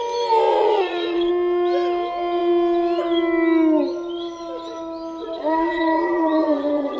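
Wolves howling: a long held howl that slides down in pitch about three and a half seconds in, then a second howl rising in about five and a half seconds in, with other howling voices overlapping.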